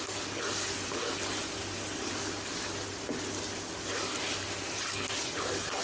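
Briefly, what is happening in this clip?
Wooden spoon stirring and scraping minced mutton around a steel kadai while it sizzles in the oil, with a few sharp taps of the spoon against the pan. The qeema is being fried with freshly added yogurt.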